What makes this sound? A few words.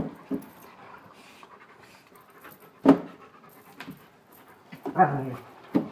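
dog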